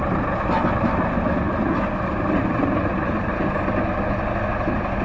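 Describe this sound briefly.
Diesel locomotive engine running steadily at low revs as the train moves slowly away.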